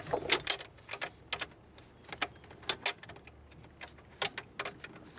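A 7/8-inch wrench tightening an oxygen sensor into the exhaust manifold, making irregular sharp clicks and clinks, some in quick clusters.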